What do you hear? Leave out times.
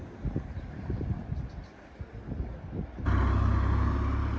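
Road traffic passing close by.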